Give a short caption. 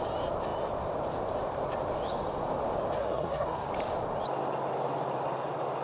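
Small birds chirping in short, quick calls over a steady distant hum.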